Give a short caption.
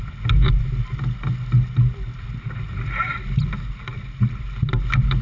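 Rumbling, gusting wind on the microphone and water rushing along the hull of a J/24 keelboat under sail.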